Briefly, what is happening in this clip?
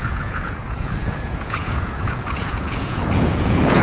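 Airflow rushing over a GoPro HERO5 Black's microphone in flight under a paraglider.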